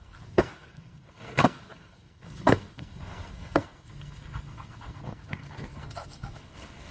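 A dog panting and huffing, with four short, sharp huffs about a second apart in the first half, then quieter.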